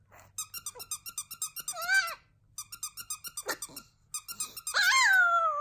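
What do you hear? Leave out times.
Long-haired Chihuahua howling along with a squeaky toy: many short, high howls, each sliding down in pitch, among quick runs of squeaks from a plush squeaky toy being squeezed.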